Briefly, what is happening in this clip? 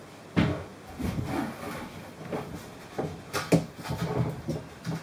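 A hand pressing and working a fish finder transducer down into its foam housing, bedding it in silicone inside a kayak hull.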